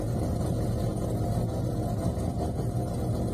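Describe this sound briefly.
Mazda 767B's RE13J four-rotor rotary racing engine idling loudly and steadily, the car standing still.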